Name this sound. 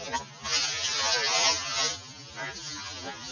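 dog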